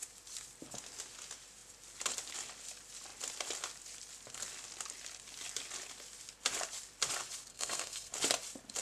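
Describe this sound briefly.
Bare hands squeezing and squishing mashed potato soaked in a dark sauce: a run of wet squelches and crackles.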